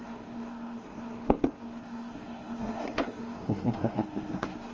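A 12-inch laserdisc being handled and turned over on a desk: two sharp clicks about one and a half seconds in, then a run of light taps and knocks, over a steady hum.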